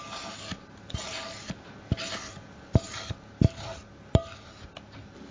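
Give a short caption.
A utensil stirring a flour and butter mixture in a stainless steel mixing bowl.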